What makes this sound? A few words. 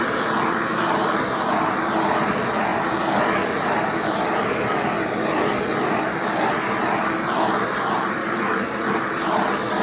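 heat gun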